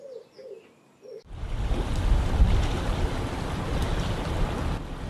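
Pigeons cooing faintly. About one and a half seconds in, this cuts suddenly to a loud, steady rush of wind buffeting the microphone by open water.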